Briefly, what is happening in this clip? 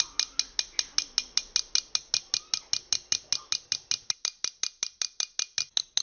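Rapid, even tapping of a steel nail on the head of another nail set against a glass bottle.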